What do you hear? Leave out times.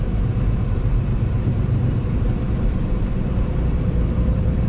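Steady low drone of a truck engine and road noise inside the cab.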